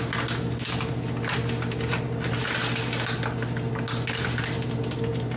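Irregular crinkling and ticking of a seasoning packet being torn open by hand over thin plastic grocery bags, with a steady low hum underneath.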